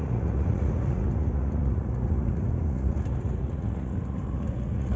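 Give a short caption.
Steady low rumble of road-vehicle noise.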